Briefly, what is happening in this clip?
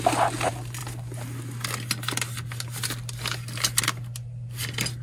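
A clear plastic bag crinkling and rustling as it is handled inside a sheet-metal furnace cabinet.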